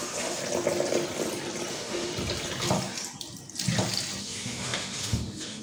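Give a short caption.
Kitchen tap running into a large aluminium pot of fufu mash while a hand works the wet mash, with a few soft knocks against the pot.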